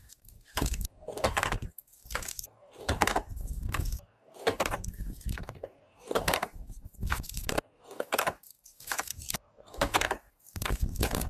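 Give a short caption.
Skateboard wheels rolling on a plywood quarter pipe, with the board's tail clacking onto the coping and the board slapping and clattering on the wood, over and over in many short clips that start and stop abruptly.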